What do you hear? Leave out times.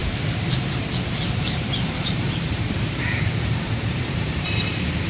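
Wind buffeting the microphone in a steady low rumble.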